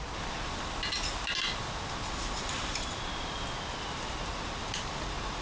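Light tableware clatter: a soft wooden knock as a rice paddle and wooden lid are set on a rice pot, then a few sharp clinks about a second in and single clicks later on, like chopsticks and dishes being handled at the table.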